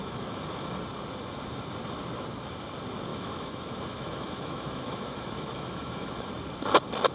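Steady hiss of background noise, broken about six and a half seconds in by two short, sharp hissing sounds in quick succession.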